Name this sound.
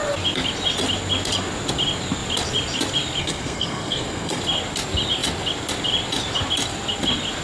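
chicken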